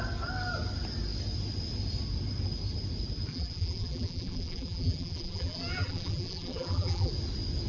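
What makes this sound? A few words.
rooster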